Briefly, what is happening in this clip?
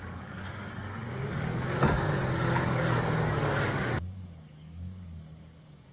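Toyota LandCruiser 76 four-wheel drive's engine working hard as it climbs a rocky step, growing louder.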